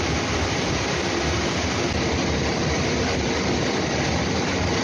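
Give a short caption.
Steady, loud ship's machinery noise: an even rushing hum with a faint steady tone in it, unbroken throughout.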